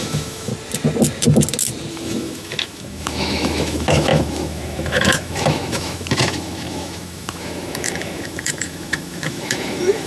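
Scattered small metallic clicks and clinks of a cable ring lug and terminal nut being handled and fitted at a battery terminal, at irregular intervals.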